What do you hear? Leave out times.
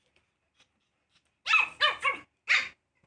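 Pug puppy barking in high yips.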